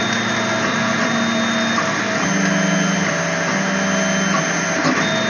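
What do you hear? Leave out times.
MendelMax 1.5+ 3D printer printing.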